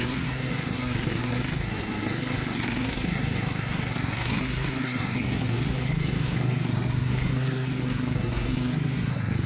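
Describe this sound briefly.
An engine running steadily, a low continuous drone with no change in pitch.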